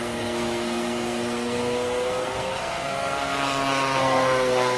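DLE 50cc single-cylinder two-stroke gas engine and 22x8 propeller of a 27% Extra 330S RC plane in flight, running steadily. Its pitch sags slightly, then rises and gets louder about four seconds in as the plane passes or the throttle comes up.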